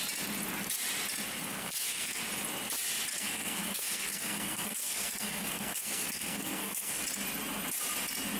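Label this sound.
packing machine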